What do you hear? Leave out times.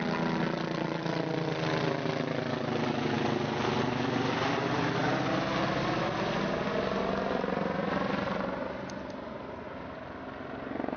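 BK 117 air-rescue helicopter flying low overhead, its rotor beating rapidly over the turbine whine. The sound grows louder as it comes overhead, with the tones sweeping and shifting as it passes.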